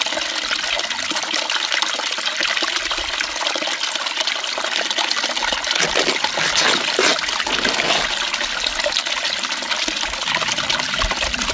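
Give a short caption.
Water running steadily down a small recirculating sluice box.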